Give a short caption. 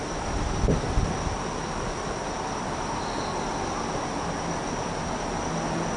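Steady high-pitched trilling of night insects.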